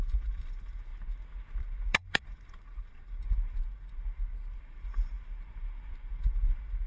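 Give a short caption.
Mountain bike descending a rocky, rooty dirt trail at speed: a steady low rumble from the ride, with sharp clacks from the bike rattling over bumps a handful of times.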